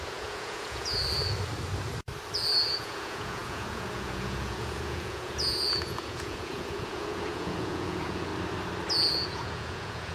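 A bird's short, high call, falling in pitch, repeated four times a few seconds apart, over a steady low outdoor rumble. The sound cuts out for an instant about two seconds in.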